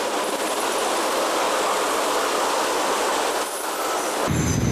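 Freight train of autorack cars rolling past: a steady noise of wheels and cars on the rails. About four and a half seconds in it cuts abruptly to a deeper, fuller rolling sound.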